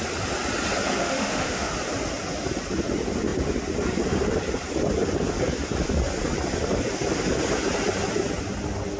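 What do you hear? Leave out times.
Surf breaking and washing ashore, a steady roar of waves, with wind buffeting the microphone.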